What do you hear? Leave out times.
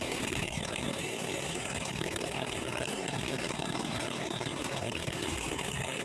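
Helicopter in flight: steady engine and rotor noise with a constant low hum, unchanging throughout.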